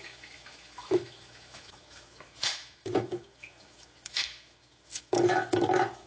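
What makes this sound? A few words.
water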